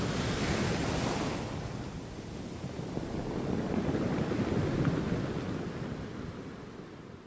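Ocean surf washing onto a beach, swelling twice and fading out near the end.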